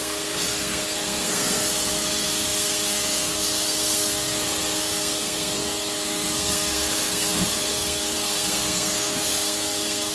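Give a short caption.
PowRyte 3800R electric pressure washer running: the motor and pump give a steady hum while the water jet hisses against the car, rinsing off the soap.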